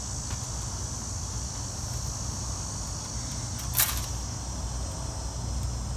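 Steady high-pitched chorus of insects buzzing over a low rumble, with one sharp click about three and a half seconds in.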